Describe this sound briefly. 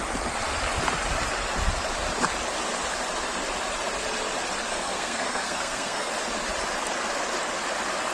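Shallow river running over flat rock ledges and stones, a steady rushing ripple of water with no break.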